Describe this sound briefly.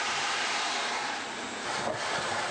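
Shop vac running, a steady rush of air with a motor whine, sucking up drywall sanding dust through its hose.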